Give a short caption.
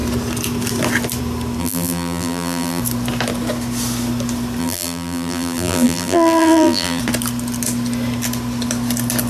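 Scattered small clicks and crinkles of foam adhesive dots being peeled off their backing sheet and pressed into place by hand, over a steady low hum.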